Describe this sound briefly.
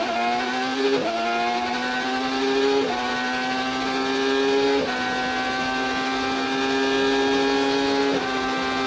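Onboard IndyCar twin-turbo V6, its sound pitched up to imitate a 20,000 rpm rev limit, accelerating hard up through the gears, the pitch climbing and dropping back at each upshift.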